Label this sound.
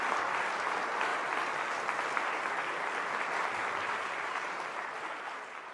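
applause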